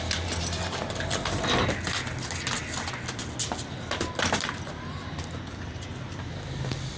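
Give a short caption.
Goats' hooves clicking and tapping irregularly on a concrete floor as the goats shift about.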